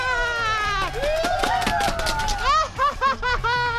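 A high-pitched voice in long, sliding notes that waver quickly in the second half.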